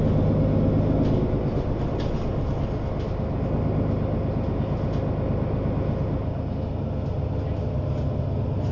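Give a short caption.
Mercedes-Benz O 530 Citaro Facelift city bus heard from inside while driving.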